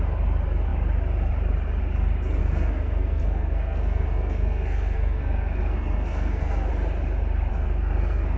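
Steady, loud, low machine hum and rumble with no change in pitch, with faint ticks now and then.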